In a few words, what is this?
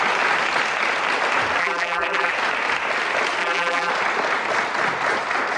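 applause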